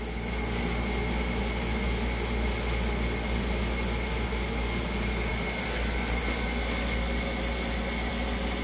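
Steady low machine hum with a thin, steady high-pitched whine over it, a little louder after about a second.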